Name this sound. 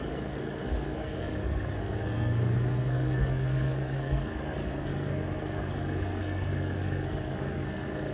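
machine hum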